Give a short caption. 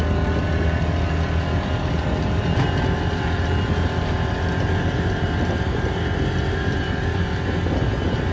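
Motor vehicle engine running steadily under way on a rough dirt track, heard from on board.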